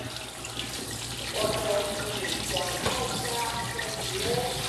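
Kitchen tap running into a stainless steel sink while green beans are rinsed under it. A faint, distant voice comes and goes behind it, from a loudspeaker announcement.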